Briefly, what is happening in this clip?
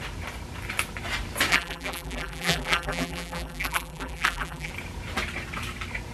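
Close-up chewing of a mouthful of fried chicken sandwich with crunchy Cheetos: irregular soft wet clicks and smacks from the mouth over a low steady hum.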